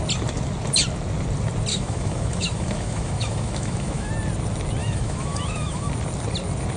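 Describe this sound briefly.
Outdoor ambience.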